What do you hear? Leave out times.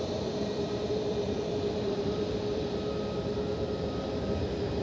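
Jet engines of a taxiing Boeing 737 MAX running steadily at idle: an even drone with one constant tone held throughout.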